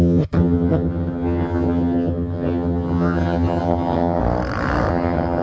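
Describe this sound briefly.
Several motorcycle engines running close by.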